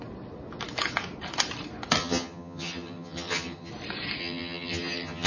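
Scissors snipping at a small plastic bag of diamond-painting drills: several sharp clicks at uneven intervals, with light plastic handling between them.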